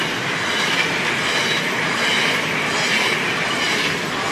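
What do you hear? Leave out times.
Container wagons of a long freight train rolling past at speed: a steady rush of steel wheels on rail with a rhythmic clatter over the rail joints.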